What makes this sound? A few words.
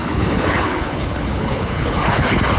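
jet airliner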